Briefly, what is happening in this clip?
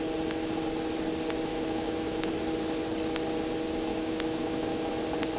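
Cockpit noise of a Robinson helicopter in steady flight: an even drone of several steady tones from the engine and rotor over a constant rushing hiss.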